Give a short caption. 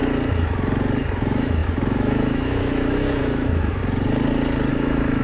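Honda CRF300 Rally's single-cylinder engine running steadily, its note rising and dipping a little a few times with the throttle.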